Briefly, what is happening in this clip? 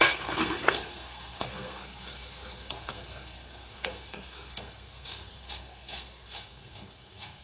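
Gobi (cauliflower) pakodas sizzling in hot oil in a kadai: a steady frying hiss.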